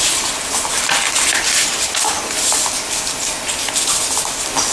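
A sheet of paper being folded by hand and its crease pressed flat: short crinkles and rustles, loudest between about one and two and a half seconds in, then fainter.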